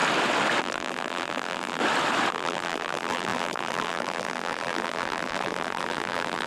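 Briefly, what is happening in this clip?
Small rocky mountain stream rushing and splashing over little waterfalls, a steady wash of water noise.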